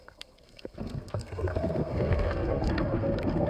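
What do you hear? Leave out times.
Scuba diver breathing through a regulator, recorded underwater.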